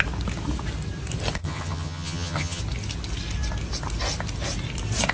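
A cat eating from a plate: scattered short wet clicks and smacks of chewing and licking over a steady low background rumble.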